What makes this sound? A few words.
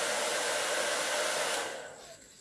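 heat gun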